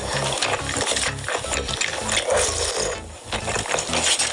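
Mukbang eating sounds: roast chicken being pulled apart by hand and chewed, an irregular crackle of many small clicks.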